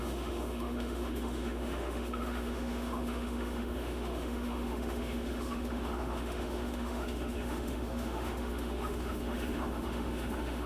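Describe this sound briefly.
Saltwater aquarium's water circulation: a steady trickle of moving water with faint dripping crackle over a constant low hum.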